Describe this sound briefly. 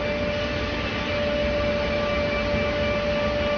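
The 11 kW cutting unit of a PRINZ CUTSTAR bundle-trimming saw station running and moving down across a stacked lumber bundle. It makes a loud, steady machine noise with a constant whine.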